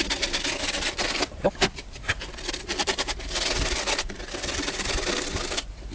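Coarse 60-grit sandpaper rubbed back and forth by hand over a hole-saw cut in PVC pipe, a rasping scrape in quick repeated strokes, deburring the rough edges. It pauses briefly about a second in and again near the end.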